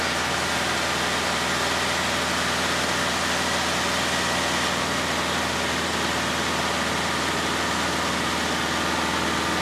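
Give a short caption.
Single-engine light aircraft's piston engine and propeller running steadily at a constant pitch in cruise flight, heard from inside the cockpit.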